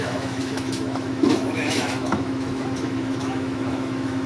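Steady machine hum of kitchen equipment, with a few light clicks and knocks about a second and one and a half seconds in.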